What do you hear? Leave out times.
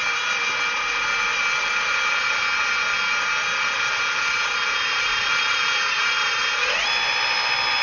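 Electric hydraulic pump of a scale-model Volvo L220E wheel loader whining steadily as the lift arms work.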